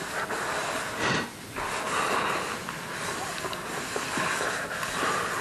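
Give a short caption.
Soapy sponge and foam being scrubbed and squished around a sink basin: a steady wet, crackly hiss of suds.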